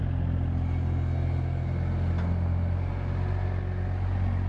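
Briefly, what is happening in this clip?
Komatsu WA20-2E compact wheel loader's 1,200 cc three-cylinder diesel (3D78AE) running steadily as the machine drives and works its bucket.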